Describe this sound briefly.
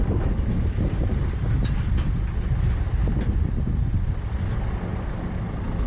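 Telehandler's diesel engine running steadily, with a few sharp metal clanks from the scaffold tubes.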